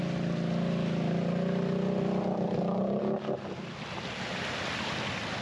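ATV engine running at steady revs that climb a little, then its note drops away suddenly about three seconds in, leaving the rushing, churning noise of water as the machine wades through a water-filled mud hole.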